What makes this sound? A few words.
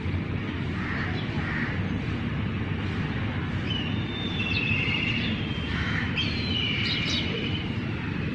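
bird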